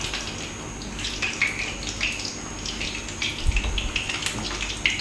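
Pakoras in a gram-flour and egg batter deep-frying in hot ghee in a karahi: a steady sizzle with scattered small crackles.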